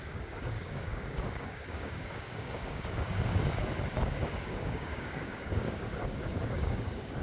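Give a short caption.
Strong wind buffeting the microphone with a heavy low rumble, over storm waves breaking and surf washing up a pebble beach.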